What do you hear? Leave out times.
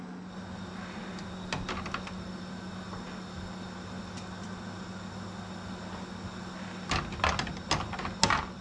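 Glass canning jars clinking and knocking against the metal pressure canner and each other as they are lowered in one at a time with a jar lifter: scattered clinks.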